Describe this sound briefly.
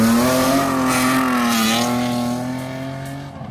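Rally cars, a Lada 2107 and later a BMW E36 3 Series, driven hard through a corner, the engine pitch climbing and dropping again and again with gear changes and lift-offs.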